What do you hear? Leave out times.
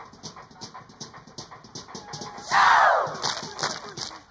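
Seated group dancers in a Samoan siva keeping a fast, steady beat of claps and slaps, with short shouted calls that fall in pitch.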